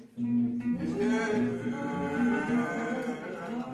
Concert at Der Kanal, Weisestr. - Der Kanal, Konzert mit Polly Tikk
Suddenly in the garage: An amplifier, microphones, a guitar, drums, a delay and also - red wine pave the way for some good vibes and a cross-continental connection. Polly Tikk visits DER KANAL for an unexpectedly beautiful jam session.